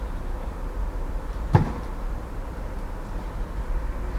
all the mornings of the ... - jan 20 2013 sun